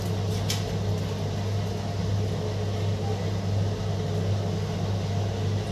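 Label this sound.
appliance motor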